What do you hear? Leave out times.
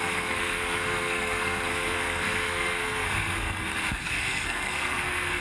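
Suzuki motorcycle engine held at steady cruising revs under heavy wind and road rush.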